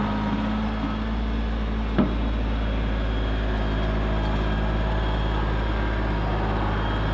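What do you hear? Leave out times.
Compact tractor engine running steadily as its front-end loader pushes and lifts soil, with a couple of sharp knocks along the way.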